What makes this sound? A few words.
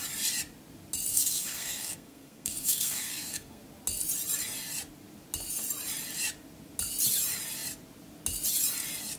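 knife sharpening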